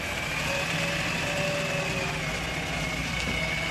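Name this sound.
tractor engine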